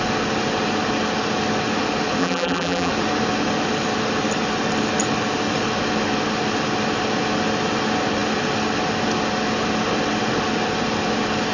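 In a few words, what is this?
background hum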